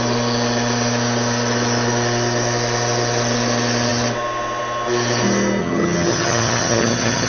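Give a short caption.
TorqueCNC 9060 CNC router spindle running with a small router bit cutting a 3 mm-deep dragon profile into sheet material. It makes a steady whine over constant cutting noise.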